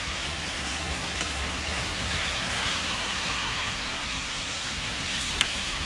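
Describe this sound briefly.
Steady outdoor background noise, a low rumble and hiss.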